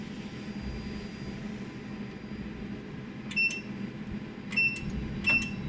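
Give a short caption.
A jewelry laser welding machine hums steadily while it runs.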